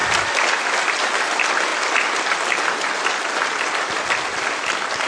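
Audience applauding: dense, steady clapping that eases off slightly toward the end.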